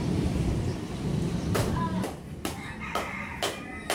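Block ice being smashed with a heavy rod in a rubber tub: about five sharp strikes, roughly half a second apart, starting a little under two seconds in. They follow a low rumbling noise.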